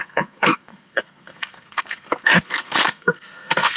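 A man's quiet, breathy laughter in short irregular bursts, with a single sharp knock about two and a half seconds in.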